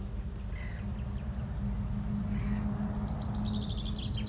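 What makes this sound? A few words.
bird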